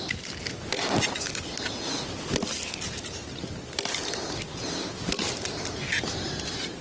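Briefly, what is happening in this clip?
Firewood being chopped.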